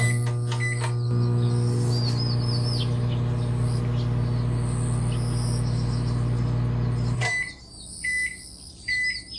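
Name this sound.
microwave oven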